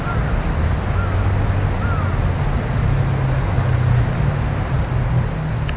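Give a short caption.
Steady outdoor rush with wind buffeting the microphone over a low rumble.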